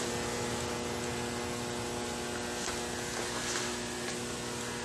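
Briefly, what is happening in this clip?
Steady electrical mains hum, a low buzzing tone with its overtones, with a few faint clicks scattered through it.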